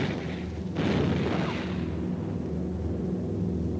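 Two flak shells bursting, one right at the start and one about a second in, each dying away over about a second, over the steady drone of a B-17's four radial engines.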